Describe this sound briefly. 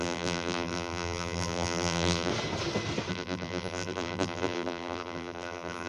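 Freight cars of a BNSF mixed freight train rolling past close by: a steady rumble with the rhythmic clickety-clack of wheels over rail joints, swelling and easing as the cars go by.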